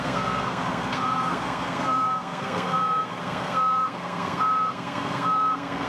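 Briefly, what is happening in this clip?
Volvo EC210BLC crawler excavator's diesel engine running steadily.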